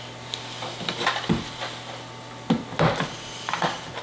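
A handful of sharp knocks and clicks from the plastic housing of a 5G home-internet gateway being handled and moved on a wooden desk, loudest about one and a half and three seconds in, over a low steady hum.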